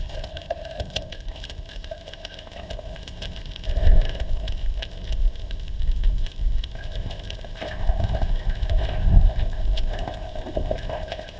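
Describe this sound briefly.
Muffled underwater water noise picked up by a GoPro in its waterproof housing while snorkeling: sloshing and bubbling water movement.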